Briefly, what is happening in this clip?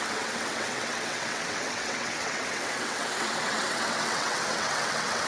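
Small waterfall pouring down a rock chute into a pool: a steady rush of falling water.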